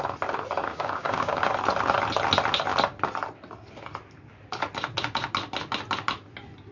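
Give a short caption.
Steel spoon beating flour-and-water batter in a small stainless steel bowl, clinking rapidly and evenly against the metal as the batter is whisked smooth.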